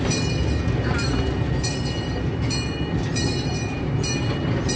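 Small zoo train running along its track: a steady low rumble from the locomotive and cars, with short high-pitched metallic squeaks from the running gear about once a second.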